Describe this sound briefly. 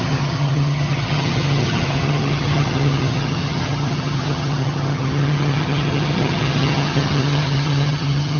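Small waves breaking and washing up a sandy beach.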